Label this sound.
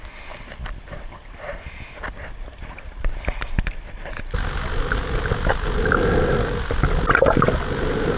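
underwater water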